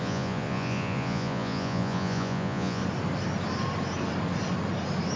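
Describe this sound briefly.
Steady low rumble of waterfront background noise.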